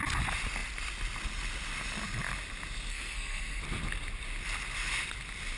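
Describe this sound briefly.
Water splashing and slapping against the hull of a Tempo scow sailing fast through chop, with wind on the microphone.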